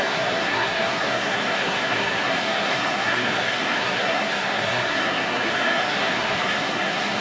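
Fans running steadily in an indoor grow tent: a constant airy whir with a low, even hum under it.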